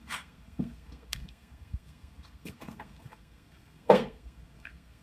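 Soft, scattered handling noises of hands working over whole scored fish on a wooden cutting board, with one short, sharper sound about three-quarters of the way in.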